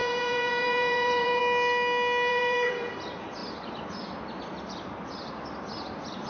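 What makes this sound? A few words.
train horn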